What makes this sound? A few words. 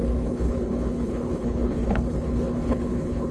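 exhale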